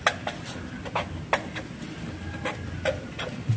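Marker pen on paper as letters and bond lines are drawn: about ten faint, irregular ticks of the tip tapping and stroking the page.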